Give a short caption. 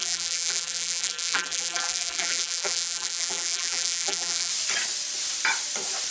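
Onion, tomato and spice masala sizzling in hot oil in a non-stick wok while a silicone spatula stirs it, with a scattering of short scraping strokes against the pan.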